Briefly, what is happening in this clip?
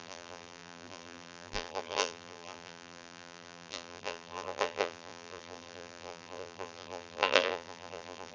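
Irregular light clicks and ticks of a hand screwdriver tightening the four VESA mounting screws that hold a monitor to a metal stand arm.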